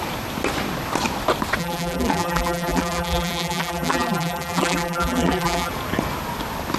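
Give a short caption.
Tennis rally on a hard court: a series of sharp, irregular pops as the ball is struck by rackets and bounces on the court surface.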